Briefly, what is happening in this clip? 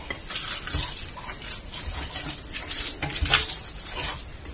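Raw meatball mixture of minced meat, egg, cream, milk and breadcrumbs being mixed in a bowl: soft, irregular scraping and handling noises.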